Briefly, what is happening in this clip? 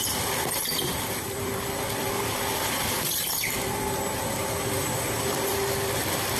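Industrial LDPE film shredder running steadily, its toothed cutter rotors gripping and tearing plastic film sacks. A steady machine hum carries on underneath.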